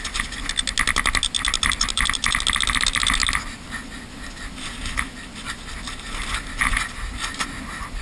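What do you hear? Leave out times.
Lavvu tent canvas being handled and staked into snow: rustling and scraping.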